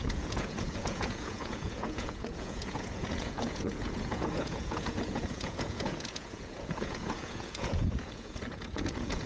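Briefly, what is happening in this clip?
Mountain bike descending a loose dirt trail: continuous tyre noise over dirt and stones, with frequent knocks and rattles from the bike, picked up by a camera mounted on the bike or rider.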